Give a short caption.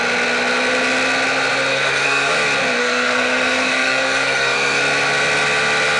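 Onboard sound of a small MiniGP racing motorcycle's engine at speed, the revs rising and falling again and again through the corners and gear changes.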